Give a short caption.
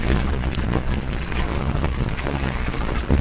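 Wind buffeting the microphone on a fast mountain-bike run, with tyres rolling over a hard-packed dirt trail. Frequent short knocks and rattles come through as the bike goes over bumps.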